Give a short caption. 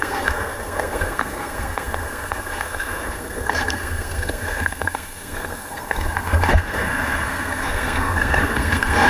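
Snowboard sliding down a packed snow piste, its base and edges scraping over the snow, with a low rumble of wind on the microphone.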